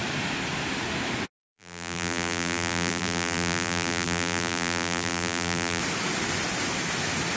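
Small rainforest waterfall and creek, the water rushing steadily. The sound cuts out briefly just under one and a half seconds in, then another cascade's rushing fades back in, a little louder, and holds steady.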